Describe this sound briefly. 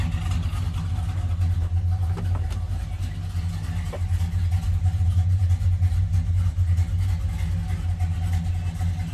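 1967 Plymouth Belvedere GTX's 440 Super Commando big-block V8 idling steadily through its exhaust.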